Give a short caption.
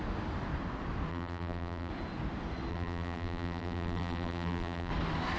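Low rumble of city street traffic with wind on the microphone.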